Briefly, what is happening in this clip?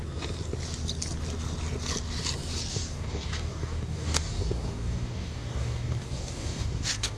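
Fillet knife scraping along a plastic cutting board as it skins fish fillets.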